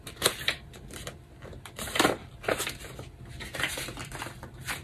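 Paper instruction booklet and card being handled and set down: a series of brief, faint rustles, the loudest about two seconds in.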